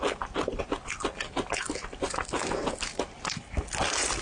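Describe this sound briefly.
Close-miked eating of crispy fried chicken drumsticks coated in sauce: bites through the crisp crust and chewing. A steady run of sharp crackles.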